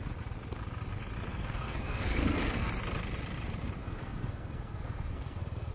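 Wind buffeting the microphone: a loud, steady low rumble that swells louder about two seconds in.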